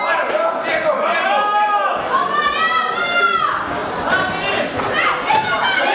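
People shouting loudly around a boxing ring, long drawn-out calls that echo in a large hall, with a brief sharp hit at the very start.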